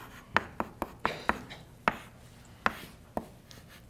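Chalk on a blackboard as a formula is written: a string of sharp, irregularly spaced taps and short scrapes as each stroke hits the board.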